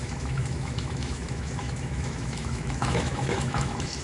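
Finished chicken curry simmering in the pan over the flame, its oil risen to the surface: a steady bubbling hiss with a few small pops a little after three seconds in.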